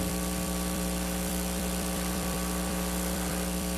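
Steady electrical mains hum, a low constant drone with no change through the pause in speech.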